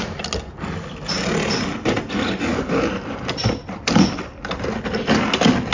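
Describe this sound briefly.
Small diecast toy cars rolling and clattering on a wooden tabletop: an irregular run of clicks and rattles as metal bodies and plastic wheels knock against one another.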